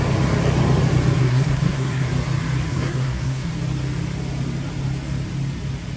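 A motor engine running steadily at idle, a low hum that eases slightly toward the end.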